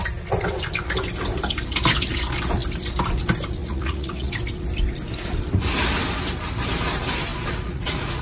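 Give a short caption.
Whey and soft milk curds pouring and splashing from a stainless steel pot into a metal colander in a stainless sink, with a patter of drips as the curds are strained.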